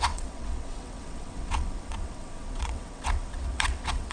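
A few scattered sharp clicks from a computer mouse, irregularly spaced and bunched near the end, over a low steady hum.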